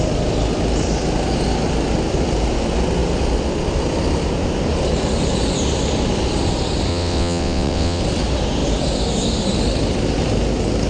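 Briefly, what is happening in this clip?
Onboard sound of a racing go-kart's engine running hard through laps, with the noise of other karts close around.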